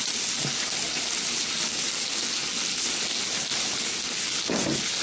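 Shrimp and sausage sizzling steadily on a hot ridged grill pan, a constant hiss with fine crackles. A short soft knock about four and a half seconds in.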